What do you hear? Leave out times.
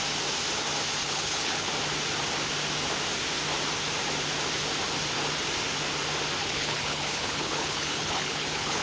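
Steady, even mechanical noise of circular sock-knitting machines running, with a low steady hum underneath and no change throughout.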